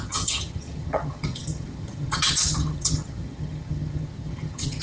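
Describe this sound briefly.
A person chewing instant noodles close to the microphone: quiet, irregular short crunchy and wet mouth sounds.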